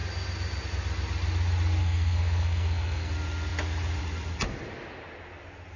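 Ram 1500's 5.7-litre Hemi V8 idling with a steady low hum. About four and a half seconds in there is a sharp click and the engine sound drops away.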